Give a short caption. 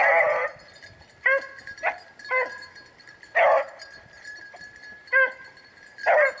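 Rabbit-hunting hounds baying in short, repeated barks as they run a rabbit's scent trail.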